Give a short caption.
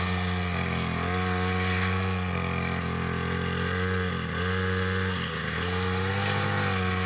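A small engine running steadily.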